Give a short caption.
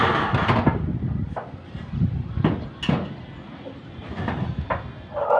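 Hand metal snips cutting galvanized steel stud channel, with crunching clicks and the thin steel rattling as it is handled.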